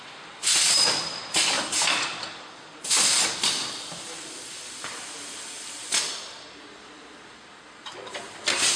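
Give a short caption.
ZV-720 vertical powder packing machine running.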